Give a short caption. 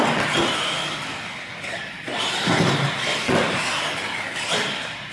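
R/C monster truck's motor and gears whining, the pitch rising and falling as the throttle is worked, with tyre noise and a few knocks as it runs over the ramps and floor.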